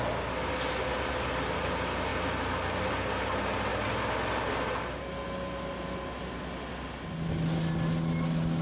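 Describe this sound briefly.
Diesel engine of a crawler log crane running steadily as it works a log grapple. The engine sound changes abruptly a few times.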